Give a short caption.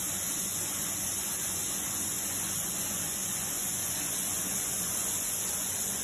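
Automatic bottle spray-coating machine running, its air spray guns hissing steadily as they atomise paint, with a steady low hum beneath.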